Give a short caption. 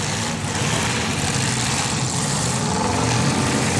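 Several demolition-derby cars' engines revving at once, their pitch rising and falling over and over as the cars drive and ram one another.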